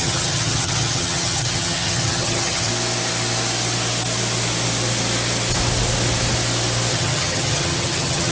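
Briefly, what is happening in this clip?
Power washer spraying a jet of water onto ceramic shower tiles and grout: a steady hiss of spray over a steady low hum.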